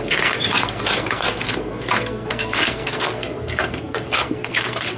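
Plastic-gloved hands mixing a dry cornstarch coating in a glass bowl: irregular soft rustling and scraping, with one sharper tap near the end.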